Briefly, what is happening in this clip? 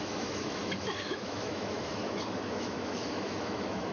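Moving passenger train heard from inside a carriage.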